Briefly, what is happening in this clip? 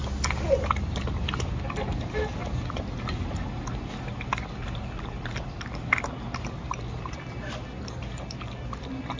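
A puppy eating from a stainless steel bowl, with irregular small clicks and crunches of chewing and of food against the metal.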